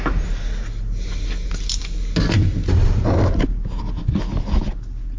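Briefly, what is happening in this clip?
Clicks, knocks and scraping from hand tools and solar cable being handled on a steel workbench.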